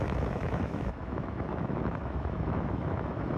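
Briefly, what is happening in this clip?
A steady low engine hum.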